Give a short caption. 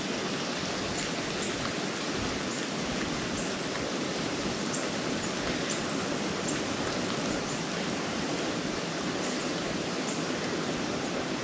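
Steady blizzard wind rushing over the microphone, with faint scattered light ticks.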